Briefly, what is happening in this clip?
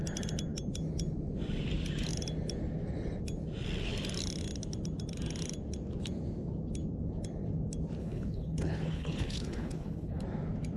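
Spinning reel being cranked against a hooked fish, its gears whirring with many sharp clicks, typical of a fish pulling hard on the line.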